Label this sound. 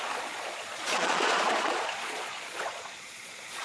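sea waves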